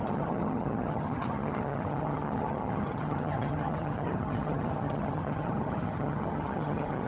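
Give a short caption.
Running noise inside the passenger cabin of an N700 series Shinkansen arriving at a station: a steady rumble with a low hum and a few faint clicks.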